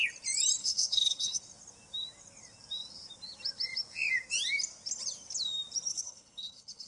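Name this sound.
birds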